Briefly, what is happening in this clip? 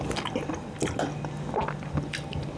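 Close-miked eating sounds: a man chewing rice and fish curry, with many sharp wet mouth clicks and smacks, and fingers squishing and mixing rice on his plate.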